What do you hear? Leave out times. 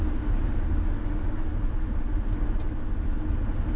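Steady drone inside the cab of a 2016 Mercedes-Benz Sprinter 519 CDI minibus cruising at motorway speed: V6 diesel engine hum mixed with road and wind noise, a constant low rumble.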